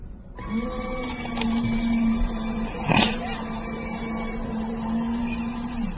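Coffee vending machine brewing and dispensing after its start button is pressed: a steady motor hum starts about half a second in and stops near the end, with one short sharp noise about three seconds in.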